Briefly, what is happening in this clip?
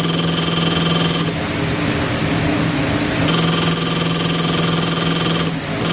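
500 cubic inch big block Chrysler V8 stroker engine on an engine dynamometer.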